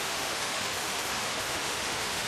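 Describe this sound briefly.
Steady rain falling, a constant even hiss that does not let up.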